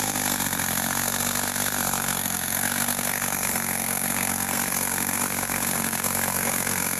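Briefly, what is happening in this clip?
Go-kart's small engine revved a couple of times.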